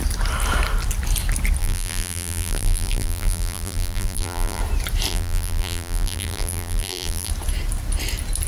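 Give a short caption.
Two kittens chewing and licking food from dishes: a run of small, irregular clicks and smacks.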